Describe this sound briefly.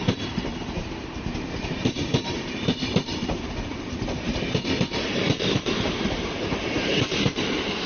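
PKP Intercity passenger coaches rolling past and pulling away.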